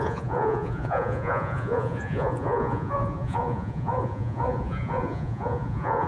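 A dog barking over and over in short barks, about two to three a second.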